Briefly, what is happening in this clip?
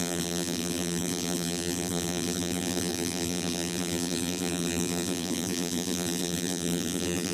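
Zomax two-stroke chainsaw engine running steadily with its top cover off during carburetor work.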